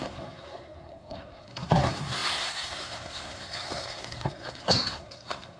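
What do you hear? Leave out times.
Dry rustling and scraping.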